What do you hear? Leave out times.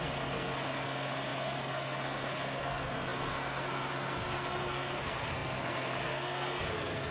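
Small engine powering an orange hydraulic scrap-metal press, running steadily, with a few brief changes in its note.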